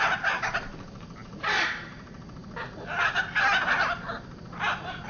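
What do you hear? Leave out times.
Hyacinth macaw giving loud, raspy squawks in bouts.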